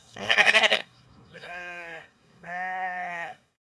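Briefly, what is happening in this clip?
Goats and sheep bleating.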